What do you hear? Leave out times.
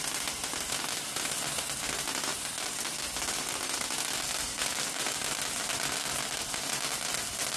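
Hand-held ice sparkler burning, giving a dense, steady crackle of tiny popping sparks.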